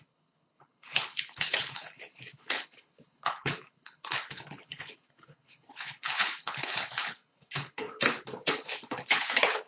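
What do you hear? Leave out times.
Wrapper of a 2019-20 Upper Deck Artifacts hockey card pack crinkling as it is handled and torn open, with cards shuffled in the hands.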